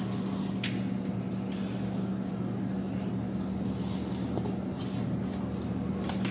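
Snow crab leg shells cracking and snapping by hand a few times, sharpest about half a second in, with soft eating sounds over a steady low hum.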